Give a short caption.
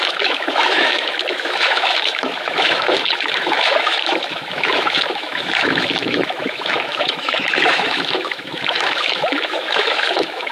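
Water splashing and rushing around a canoe on the water.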